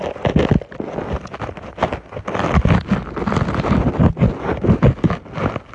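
Loud, close crackling rustle of dry grass and soil, with irregular knocks and thumps right at the microphone, as someone kneeling beside the phone works the ground and brushes against it.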